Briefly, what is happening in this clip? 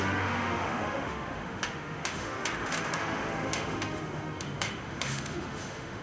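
Plastic toy excavator digging and scraping in dry dirt, its plastic parts clicking and clattering at uneven intervals, over a low steady hum.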